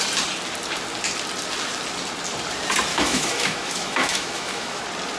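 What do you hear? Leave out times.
A metal baking sheet being taken out of the oven and set down on a glass stovetop.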